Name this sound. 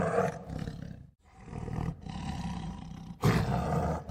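tiger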